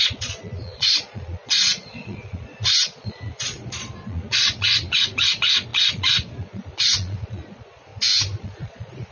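Caged male orange-bellied leafbird (cucak cungkok) giving very harsh, short rasping notes. Most come singly, with a quick rapid-fire run of about half a dozen midway.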